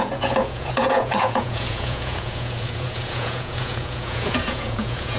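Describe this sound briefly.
Crepe griddle sizzling steadily.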